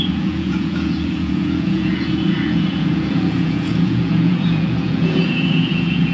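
SGG industrial sewing machine running steadily, stitching a seam through a blouse panel and its lining.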